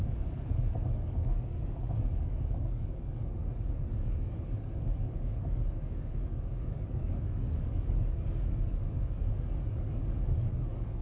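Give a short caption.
Steady low rumble of a car driving on a highway, road and engine noise heard from inside the cabin.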